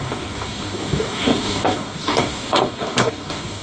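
Blitz chess moves being played: pieces set down on the board and a chess clock pressed, heard as four sharp clicks in the second half, over faint room noise.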